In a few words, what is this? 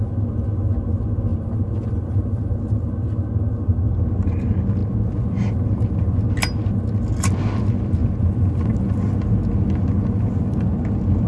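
car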